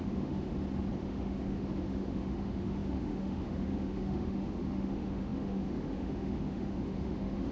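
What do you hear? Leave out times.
Steady low drone of a ship's engine with a constant hum, heard from aboard a vessel working close alongside a berthing LPG tanker.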